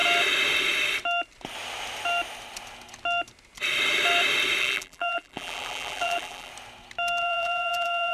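Respirator hissing through two breath cycles, each a loud push and a softer return, while a heart monitor beeps about once a second. Near the end the beeps become one continuous tone: a flatline, the sign that the heart has stopped.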